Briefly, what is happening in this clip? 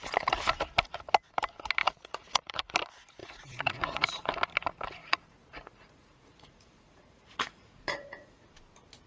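Irregular metal clicks and clinks of brake pads and their spring clips being pushed into a VW Golf Mk7's front brake caliper carrier by hand.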